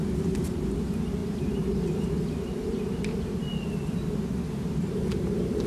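Steady low outdoor background drone, with a few faint short high chirps and scattered light clicks.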